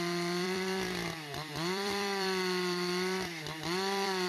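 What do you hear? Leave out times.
Husqvarna 281 XP two-stroke chainsaw ripping lengthwise along a log at full throttle.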